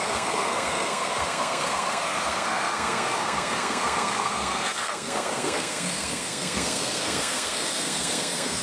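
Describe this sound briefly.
Pressure washer spraying a high-pressure jet of water onto a car's wheel and body panels: a loud, steady hiss.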